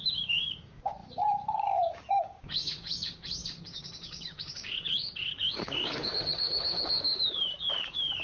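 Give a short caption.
Small birds chirping and twittering in quick runs, nearly without pause.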